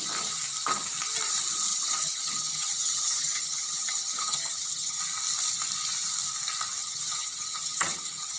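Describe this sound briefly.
Dried fish frying in hot coconut oil in a metal wok, a steady sizzle, with scattered sharp clicks and scrapes as a metal ladle stirs it against the pan.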